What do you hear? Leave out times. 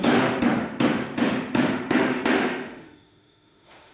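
Hammer driving nails into the timber battens of a plywood column formwork box.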